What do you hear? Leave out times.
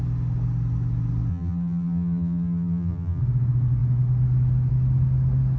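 2022 Subaru WRX's turbocharged 2.4-litre flat-four through a MAPerformance aftermarket exhaust, heard from inside the cabin.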